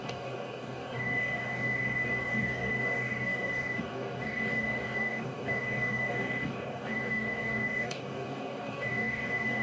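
Ender 3 3D printer's stepper motor whining at one steady high pitch in five stretches of about one to three seconds. Under it runs the steady hum of the printer's cooling fans, and there is a single sharp click about seven and a half seconds in.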